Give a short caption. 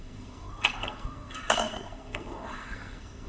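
Plastic camera accessories being handled and set down on a glass tabletop: a few scattered small clicks and knocks.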